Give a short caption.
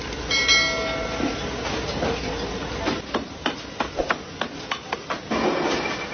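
Matchstick factory machinery running with a steady rumble and rattle.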